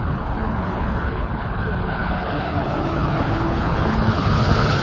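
Boeing 747 jet engines as the four-engine airliner passes low on landing approach: a loud, steady rumble and hiss. A thin whine comes in about two seconds in and rises slightly in pitch, and the hiss grows brighter near the end as the jet comes closer.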